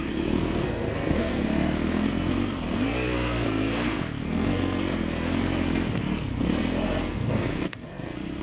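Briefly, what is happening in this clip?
Off-road dirt bike engine running hard under load, its pitch rising and falling with the throttle as it climbs a muddy trail, heard close up from the rider's helmet camera.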